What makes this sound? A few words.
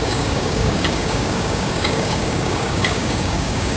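clock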